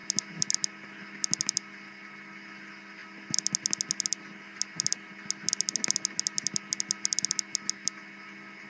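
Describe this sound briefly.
Phone touchscreen keyboard tap clicks in quick runs with short pauses, as a message is typed, over a faint steady electrical hum.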